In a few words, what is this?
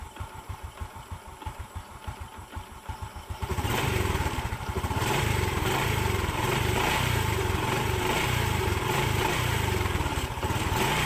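motorcycle engine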